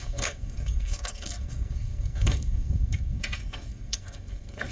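A key on its ring jangling and clicking in the lock of a mini excavator's engine cover as it is unlocked and the cover is opened, with many small metallic clicks and knocks.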